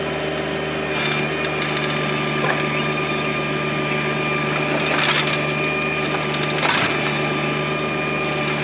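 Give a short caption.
John Deere 1025R compact tractor's three-cylinder diesel running steadily while working a 260B backhoe, with a thin high steady whine over the engine hum. A few short sharp knocks come through as the bucket digs into hard ground and dumps dirt.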